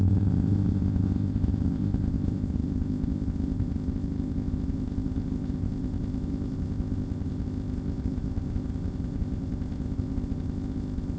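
2006 Honda CBR600RR inline-four engine idling steadily on a fresh 2.5-quart oil fill, then switched off and cutting out suddenly near the end.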